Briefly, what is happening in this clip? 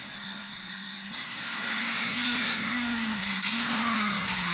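Rally car approaching, its engine note growing steadily louder.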